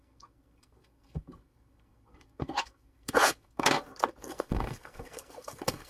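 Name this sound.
plastic wrap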